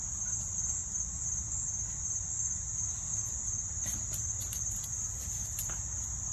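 Crickets trilling in a steady, unbroken high-pitched chorus, with a few faint clicks over a low background rumble.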